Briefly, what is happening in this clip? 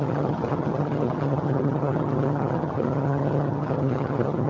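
Steady rumbling, rushing roar of refrigeration machinery running in a cold test chamber chilled to about 70 below zero, with a low hum under it.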